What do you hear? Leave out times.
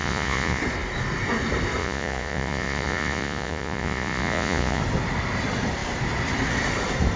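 Long freight train of intermodal wagons rolling past at close range: a steady rumble and rattle of wheels over the rails, with a few brief high wheel squeals along the way.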